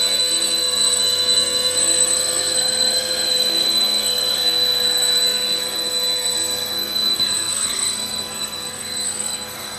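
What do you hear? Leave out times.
Rechargeable electric air pump running steadily with a high, even whine as it inflates a large inflatable camel float.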